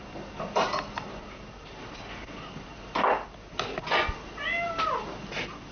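Steel pots and dishes clink and knock as they are handled on a kitchen rack, with three sharp knocks. About four and a half seconds in, a cat meows once, a short falling call.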